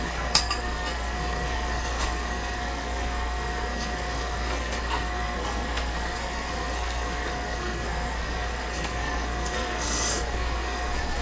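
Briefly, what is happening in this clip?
Chopsticks clicking and clinking against a pan and dishes during a meal, as scattered light ticks.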